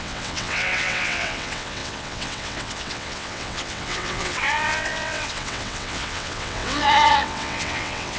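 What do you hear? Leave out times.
Sheep in a flock bleating.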